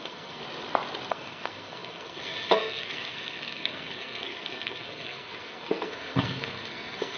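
Tomato-onion biryani masala sizzling in oil in a steel pot while a wooden spoon stirs it, with several sharp knocks of the spoon against the pot. The sizzle turns louder and brighter for about two seconds a little before the middle.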